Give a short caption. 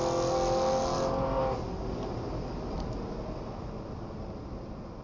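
Car engine heard from inside the cabin, launching from a standstill and accelerating hard. Its note climbs and drops back at each of several upshifts.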